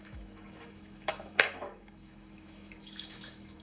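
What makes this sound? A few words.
cutlery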